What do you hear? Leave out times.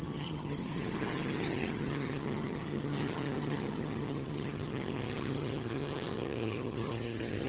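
Several dirt-track racing motorcycles running hard around a dirt oval, their engines overlapping and rising and falling in pitch as the riders throttle through the turns and down the straights.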